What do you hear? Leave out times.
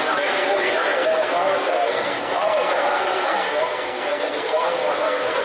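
Drag-racing car engines running at the starting line, their pitch wavering up and down as they are revved, with a voice heard over them.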